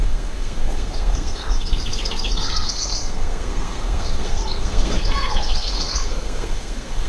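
A small bird sings a rapid, even trill of repeated high notes twice, each about two seconds long, among fainter scattered chirps.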